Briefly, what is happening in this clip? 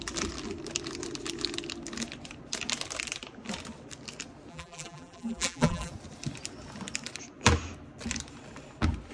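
A new steel tie rod end and its nuts handled at a workbench: scattered metal clicks and knocks with a plastic bag crinkling, as a jam nut is run onto the threads.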